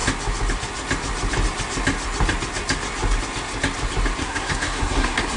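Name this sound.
stand mixer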